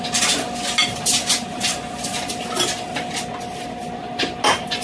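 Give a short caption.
Kitchen-cleaning handling noises.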